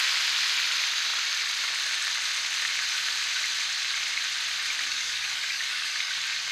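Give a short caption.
Whole mullet frying in hot oil.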